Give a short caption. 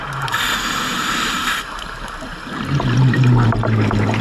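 A scuba diver breathing on an open-circuit regulator underwater.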